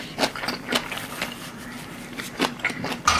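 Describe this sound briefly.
Close-miked mouth chewing food, a series of irregular short clicks and smacks.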